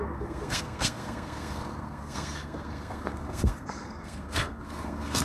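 Light clicks and knocks of small objects being handled, with a single dull thump about three and a half seconds in.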